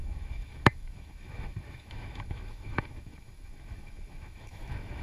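Low rumble of wind on the microphone in a small open boat, with two sharp clicks about two seconds apart, the first the louder.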